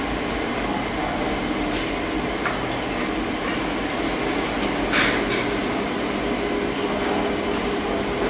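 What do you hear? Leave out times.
TIG welding arc on steel pipe, giving a steady low hiss.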